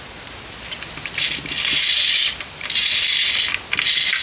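Ricoh Auto Half's film-advance mechanism winding 35mm film onto the take-up spool in three short scratchy whirring runs, the last ending in a click.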